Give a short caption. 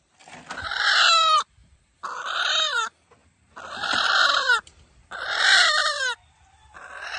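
Chicken squawking.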